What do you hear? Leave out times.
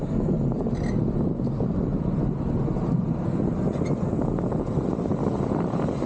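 Steady low rumble of wind buffeting the microphone of a camera mounted outside a moving car, mixed with tyre noise on a dirt road.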